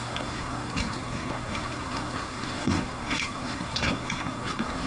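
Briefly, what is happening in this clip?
Small metallic clicks and ticks of a screwdriver turning and seating the throttle-body screws on a Rochester Monojet one-barrel carburetor.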